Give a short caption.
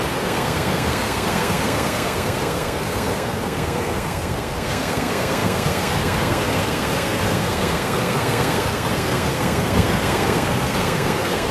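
Surf washing over a rocky shore: a steady, even rushing hiss with no distinct wave breaks standing out.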